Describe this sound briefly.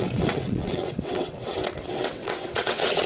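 A Sportsman Camo Pocket Chainsaw, a 36-inch hand-pulled chain saw, rasping through a tree limb in rapid, even back-and-forth strokes.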